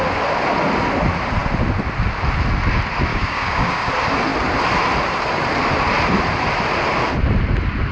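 Squall wind of over 60 knots buffeting the microphone in heavy gusts, with driving rain hissing on the water and deck. About a second before the end the high hiss cuts off, leaving a heavier low wind rumble.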